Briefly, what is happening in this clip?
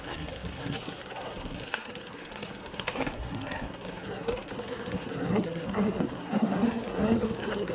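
Mountain bike riding over a dirt forest trail: the tyres run on the dirt and the bike rattles with frequent clicks and knocks over the rough ground.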